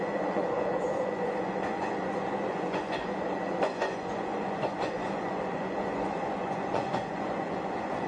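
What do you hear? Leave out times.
Shigaraki Kohgen Railway SKR500 diesel railcar running along the line, heard from inside the car.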